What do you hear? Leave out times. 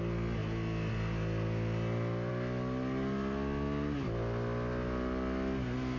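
1999 Suzuki SV650S 90-degree V-twin with an Akrapovic full exhaust, revving hard through a series of bends, its engine note climbing and falling several times as the throttle opens and closes, over wind rush at the rider's helmet.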